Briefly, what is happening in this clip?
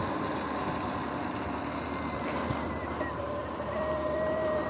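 Electric dirt bike riding on rain-soaked pavement: a steady hiss of tyres on the wet road.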